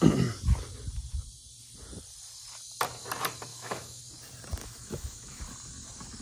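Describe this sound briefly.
Insects chirping in a steady high-pitched trill of rapid pulses.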